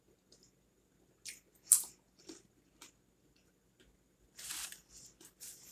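Eating noises from a crispy rolled chicken taco: a few short, scattered crunches and mouth sounds, the sharpest about one and a half seconds in, then a closer run of crunches near the end as another bite is taken.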